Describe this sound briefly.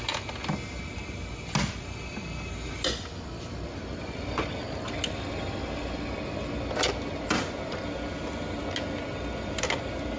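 Frigidaire countertop ice maker running with a steady low hum, while it makes its first batch of ice.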